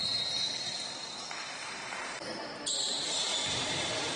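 Indoor basketball game in an echoing sports hall: the ball bouncing on the court amid general game noise, with a high squeal near the start and again about three seconds in.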